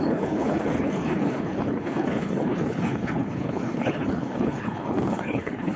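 Steady road and wind rumble from riding along a road in traffic, with a short vehicle horn toot about two and a half seconds in.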